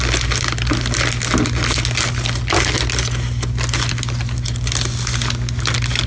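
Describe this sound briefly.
Plastic poly mailer bag crinkling and tearing as hands handle it and pull it open, in a run of irregular crackles.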